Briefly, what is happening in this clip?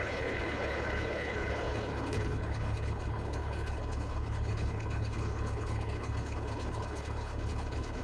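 Yanmar CT-65 track tractor's diesel engine running steadily.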